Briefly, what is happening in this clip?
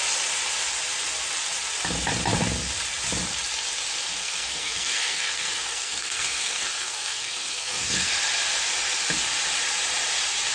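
Marinated beef steaks sizzling steadily as they fry in olive oil in a frying pan, with a few short knocks and scrapes as a wooden spatula presses and turns them against the pan.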